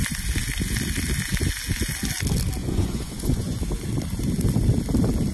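Steak sizzling on a hot flat stone over a wood fire, with a crackle and a low wind rumble on the microphone. The hiss of the sizzle drops off suddenly about halfway through, leaving the rumble and crackle.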